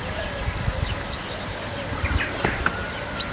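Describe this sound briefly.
Small songbirds chirping and calling in the background, short scattered notes, over a low rumble.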